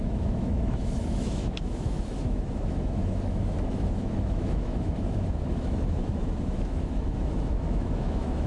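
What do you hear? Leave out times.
Strong blizzard wind buffeting the microphone: a loud, steady low rumble.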